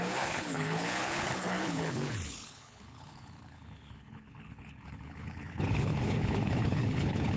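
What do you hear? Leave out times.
Street drag racing engines running loud. The first stretch is a heavy, steady rumble.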